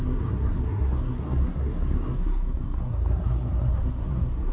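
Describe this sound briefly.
Inside the cab of a Mercedes Actros truck.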